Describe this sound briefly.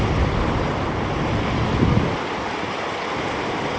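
Steady rush of water from a passing boat's wake, with wind buffeting the microphone in low rumbling gusts.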